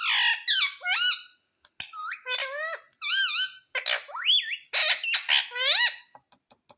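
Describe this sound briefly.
Indian ringneck parakeet giving a string of loud, high squawks and chattering calls that slide up and down in pitch.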